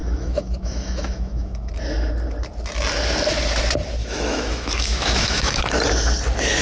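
A person breathing in short, soft puffs. From about three seconds in this gives way to rustling of corn leaves and clothing as he moves, with one sharp click about four seconds in.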